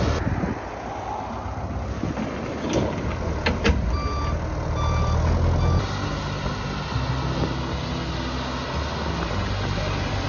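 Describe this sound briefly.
Wheel loader's engine running as it works.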